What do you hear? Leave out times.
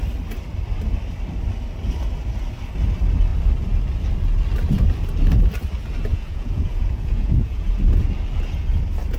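Wind buffeting the microphone: a heavy, uneven low rumble that swells in gusts.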